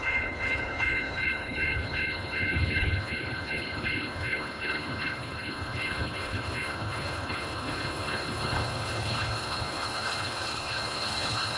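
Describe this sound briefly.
Double-stack intermodal freight train passing.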